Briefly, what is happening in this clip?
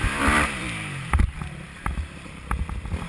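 Dirt bike engine revving up and down with the throttle, picked up by a helmet-mounted microphone. Heavy wind buffeting and jolts thud against the microphone throughout.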